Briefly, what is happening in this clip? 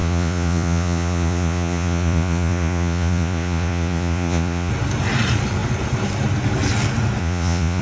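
Egg and eggplant frying in a pan, sizzling steadily over a low hum.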